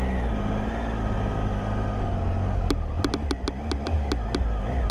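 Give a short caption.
Triumph motorcycle engine running at low speed.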